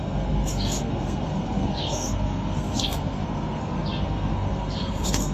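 Short, high-pitched chirps scattered irregularly through, over a steady low background rumble.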